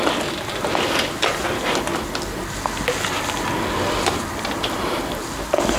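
A spatula scraping thick homemade mayonnaise off the side of a glass bowl into a steel bowl of diced vegetables, with a soft wet scraping and scattered light taps and clicks of spatula against the bowls.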